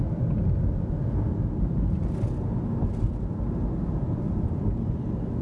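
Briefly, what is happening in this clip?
A car driving along a road, heard from inside.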